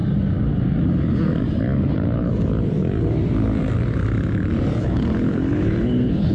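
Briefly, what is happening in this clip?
Off-road dirt bike engine under hard riding.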